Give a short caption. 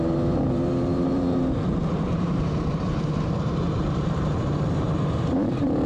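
Dirt bike engine running close on the microphone.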